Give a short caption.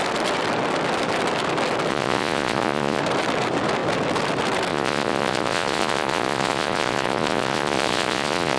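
Harley-Davidson Softail Crossbones V-twin engine running at a steady cruise, heavily mixed with wind rushing over the microphone. The sound stays even throughout, with no shifts or revs.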